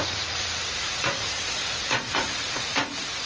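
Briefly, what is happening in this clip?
Sliced chicken sizzling in oil on a hot steel flat-top griddle, with sharp metal clacks and scrapes of a spatula and bench scraper striking the griddle top as the stuck-together chicken is chopped apart.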